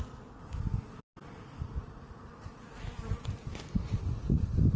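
Honeybees buzzing in flight close by. Low, irregular buffeting on the microphone grows louder near the end.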